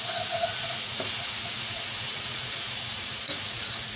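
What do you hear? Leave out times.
Sliced onions and green and red bell peppers sizzling as they sauté in pork drippings in a metal skillet, a steady frying hiss with a few light clicks from stirring.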